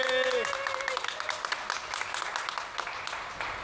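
Audience clapping in a scattered burst that thins out and fades over a few seconds. A single drawn-out vocal cheer sounds over it in the first moment.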